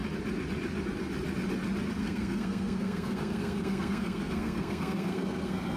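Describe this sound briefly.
NG129, a narrow-gauge Garratt steam locomotive, working past at close range.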